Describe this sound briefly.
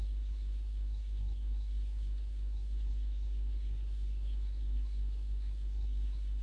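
Steady electrical mains hum in the recording: a constant low buzz with a ladder of overtones, holding unchanged throughout.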